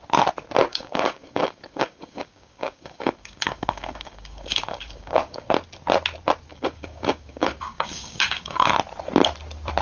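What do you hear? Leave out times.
A bar of chalk being bitten and chewed close to the microphone: a dense run of sharp crunches, with short pauses between bites.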